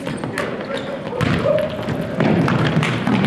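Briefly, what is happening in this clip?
Basketball bouncing on a hardwood gym floor during play, with repeated knocks from dribbles and footfalls and voices calling out across the gym.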